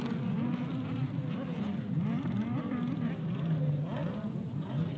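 Racing jet ski engines, several at once, running hard with their pitch rising and falling over one another as the riders throttle and turn.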